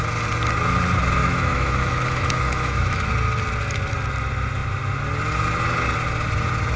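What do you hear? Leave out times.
Old Polaris 450cc snowmobile's two-stroke engine running under way, its pitch rising and falling again and again as the throttle is opened and eased, over a steady hiss.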